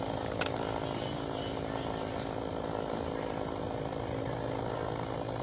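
A heat gun's small blower motor running with a steady whirring hum, and one sharp click about half a second in.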